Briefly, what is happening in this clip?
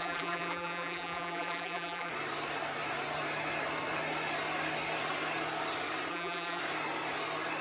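Handheld heat gun blowing steadily, a rush of air over a low motor hum, as it is swept back and forth to dry fresh paint on a wooden board.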